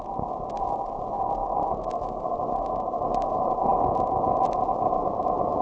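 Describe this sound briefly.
Ambient musique concrète: a dense, grainy drone with a few held tones, fading in and growing gradually louder, with scattered faint clicks.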